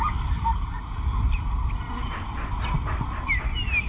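Bush ambience: a steady low rumble, with a few short gliding bird chirps near the end.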